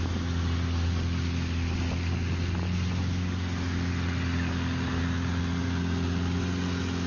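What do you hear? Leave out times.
Longtail boat's engine droning steadily as the boat runs at speed, with a constant rush of water and wind.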